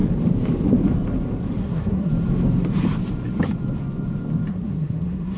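Lexus RX 450h hybrid's 3.5-litre V6 engine running under acceleration in eco mode, with tyre and road noise, heard from inside the cabin. A single sharp knock about three and a half seconds in.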